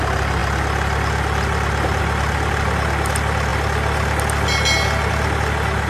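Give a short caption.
Heavy truck engine running steadily.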